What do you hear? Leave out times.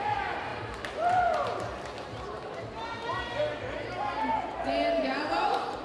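Several people talking and calling out at once in a large hall, with a few short knocks among the voices.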